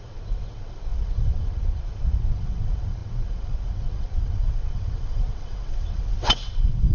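Driver striking a golf ball off the tee: one sharp crack near the end. Wind rumbles on the microphone throughout.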